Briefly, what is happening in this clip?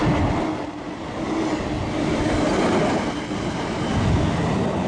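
Intermodal container freight wagons rushing past at speed: loud, continuous wheel-on-rail running noise with clatter from the bogies.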